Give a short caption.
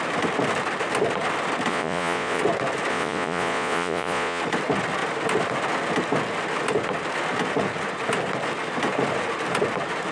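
Steady rain in a thunderstorm, with frequent sharp taps of drops striking a hard surface close by.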